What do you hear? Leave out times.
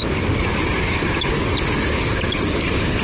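Steady low rumble of wind on the microphone, with faint short bird chirps scattered through it.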